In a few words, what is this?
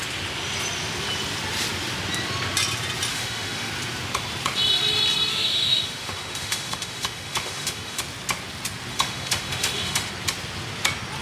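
cleaver chopping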